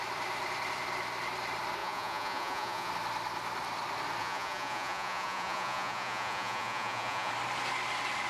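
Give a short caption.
Diesel engine of a 1983 Peterbilt 348 concrete pump truck running steadily.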